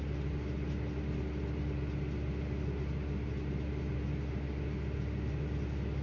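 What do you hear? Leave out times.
Field circular sawmill running steadily with no load, a constant machine hum with a steady tone from the spinning blade and drive; the blade is not cutting.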